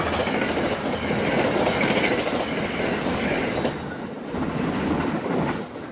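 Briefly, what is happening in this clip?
NJ Transit GP40PH-2 diesel locomotive approaching, its engine drone growing louder as it sounds its horn in a string of blasts, three of them long and the rest short.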